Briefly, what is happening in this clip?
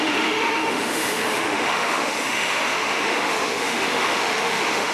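Diesel-hauled passenger train 167 running into the station.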